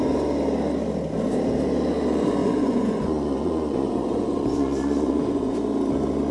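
Tamiya Globe Liner RC truck running steadily with an engine-like drone as it crawls along.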